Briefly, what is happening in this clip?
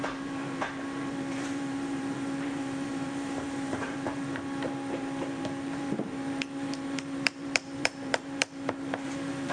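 Hammer tapping again and again.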